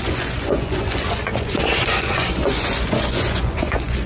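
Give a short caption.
Food being handled by plastic-gloved hands: scattered soft taps, small clicks and rustles as japchae and vegetables are piled into a plastic tray beside steel food pans.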